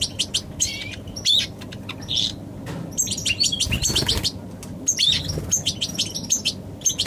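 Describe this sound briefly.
European goldfinches twittering, a near-continuous string of rapid high chirps and trills, with brief flutters of wings.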